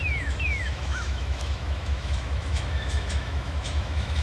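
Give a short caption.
Distant GE CW40-9 diesel locomotive working cars in a rail yard: a low, steady engine rumble that swells slightly. A bird gives a run of about five quick falling whistles early on, and a few sharp clicks come later.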